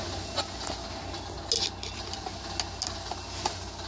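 A few faint clicks and scrapes of a Phillips screwdriver and screw being pushed hard into the hole in a metal basketball pole tube, the sharpest click about halfway through, over a low steady hum.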